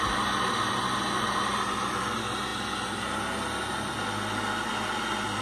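Dremel butane torch burning with a steady hiss.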